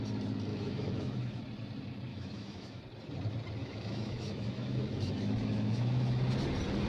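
Truck engine running as the truck drives. Its note drops about three seconds in, then rises and grows louder.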